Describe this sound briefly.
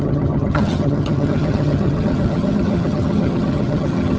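LG DirectDrive front-loading washing machine running its wash with a heavy carpet load in the drum: a steady motor hum with a thin whine.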